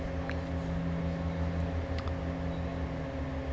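Steady low hum with a faint hiss, with a faint click about one and a half seconds in.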